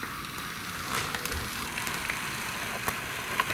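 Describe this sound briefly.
Small wheels of a die-cast toy Ford Mustang GT rolling as it is pushed by hand across a wooden floor: a steady gritty rolling noise with scattered light clicks.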